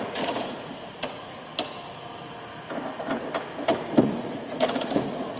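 Light metallic clicks and clinks of a hand wrench turning a bolt at the hinge of a corn head's hood: a few separate clicks in the first half, then a denser run of clicks.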